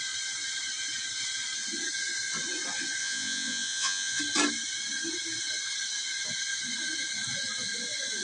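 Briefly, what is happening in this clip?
Luchi deep-frying in hot oil in a small pan: a steady sizzle, with a few sharp clicks of the metal slotted spoons against the pan.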